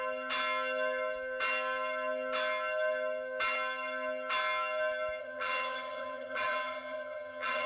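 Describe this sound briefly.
Bronze Eijsbouts church bell cast in 1948 (770 mm across, 290 kg, tuned to C), swung and rung.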